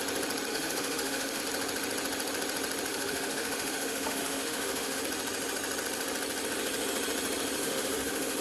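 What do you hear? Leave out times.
Electric mixer running steadily, its twin beaters whisking cake batter in a bowl.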